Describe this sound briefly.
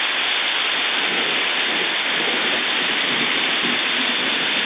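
Heavy rain falling steadily.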